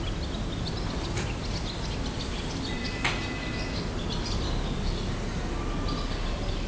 Palaiologou, Corfu, Greece - Agiou Charalabou Square - Πλατεία Αγίου Χαραλάμπου
People talking. The sound of a ringing phone in the background.
Kerkira, Greece, 16 April